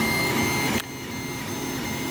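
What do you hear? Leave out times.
Tevo Tornado 3D printer running mid-print: stepper motors whine in shifting tones as the print head moves, over a steady fan hiss.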